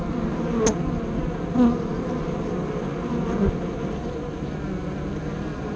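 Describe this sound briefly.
Honey bees buzzing at a hive entrance: a steady hum of many bees.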